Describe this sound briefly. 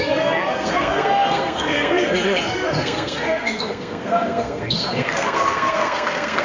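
Game sound from a basketball gym: a crowd's voices throughout, with a basketball bouncing on the court.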